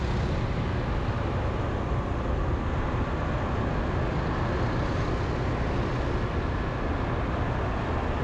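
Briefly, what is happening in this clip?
Steady road-traffic noise of motor scooters and cars, heard from among the moving traffic, with a heavy low rumble of engines and road noise.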